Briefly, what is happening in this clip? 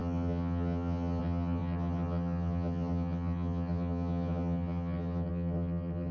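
Light-aircraft cabin noise picked up through the intercom.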